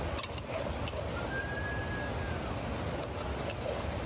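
A metal ladle stirring meat stew in an aluminium pot over an open wood fire, with a few light clinks against the pot, over a steady loud rumbling noise. A brief thin high tone sounds about one and a half seconds in.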